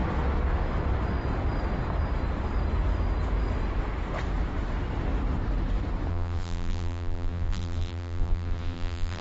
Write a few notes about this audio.
“Posting postcard and market shopping at the time of covid19” Soundwalk, Chapter LXX of Ascolto il tuo cuore, città. I listen to your heart, city. Friday May 8th 2020. Walking to mailbox to post postcard and shopping in outdoor market Piazza Madama Cristina, fifty nine days (but fifth day of Phase 2) of emergency disposition due to the epidemic of COVID19. Start at 1:45 p.m. end at 2:17 p.m. duration of recording 32’27”, The entire path is associated with a synchronized GPS track recorded in the (kml, gpx, kmz) files downloadable here: